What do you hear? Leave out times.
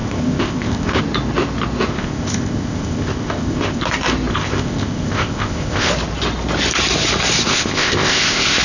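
Crunchy bites and chewing of a crispy fudge-covered Nutter Butter peanut butter cookie.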